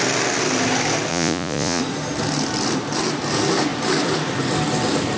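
Monster truck engine running and revving unevenly as the truck drives and turns across the arena floor.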